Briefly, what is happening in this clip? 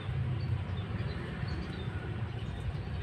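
A steady low outdoor rumble with many faint, short high ticks and chirps scattered throughout, while a street cat eats dry kibble from a plastic tray.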